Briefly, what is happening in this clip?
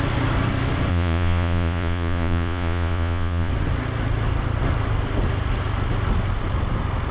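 Honda Super Cub C125's single-cylinder four-stroke engine and exhaust running while riding, with wind and road noise.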